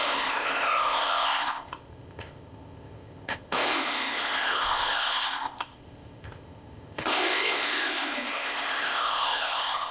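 DEDRA DED8701 2200 W electric chainsaw run with no load three times, in short bursts of about two seconds each, starting sharply and cutting off abruptly as the trigger is pressed and released. It is a brief dry test: the chain is spinning without any bar oil yet.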